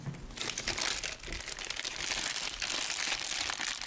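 Thin clear plastic wrapper crinkling as a Play-Doh tub is pulled out of it by hand, quiet at first and then crinkling continuously from about half a second in.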